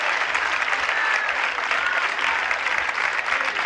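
A large crowd applauding: many hands clapping steadily, without a break.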